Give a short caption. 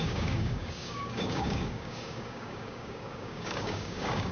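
Wittke Starlight front-loading garbage truck on a CCC LET2 chassis working.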